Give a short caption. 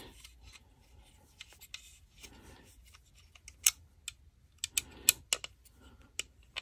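Allen key turning the mounting screws down into a plastic rifle forend: faint, irregular clicks and scrapes of the hex key and screws, with the screws biting into the plastic.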